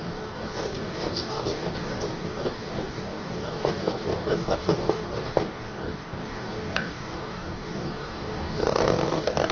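Thin ink-dipped stick scratching and tapping across paper: scattered light scratches and taps, then a denser stretch of scratchy scribbling about eight and a half seconds in lasting just over a second. A steady background hum runs underneath.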